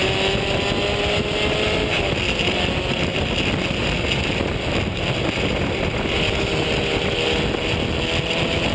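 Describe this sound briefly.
Onboard sound of a vintage open-wheel race car at racing speed.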